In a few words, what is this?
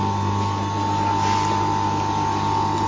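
electric hum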